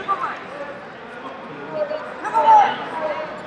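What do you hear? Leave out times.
Wrestling end-of-period signal.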